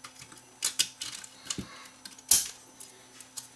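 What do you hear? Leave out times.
Irregular sharp clicks, taps and knocks of small plastic and metal parts being handled as a Technics RS-M275 cassette deck is taken apart, over a steady low hum.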